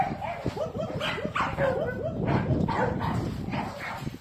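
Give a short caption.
Dogs whining and yipping in short, repeated calls.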